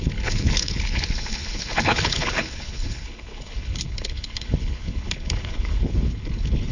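Mountain bike descending a rough dirt trail at speed: a constant low rumble of knobby tyres and wind buffeting the camera microphone, with frequent sharp clicks and rattles from the bike over the rough ground.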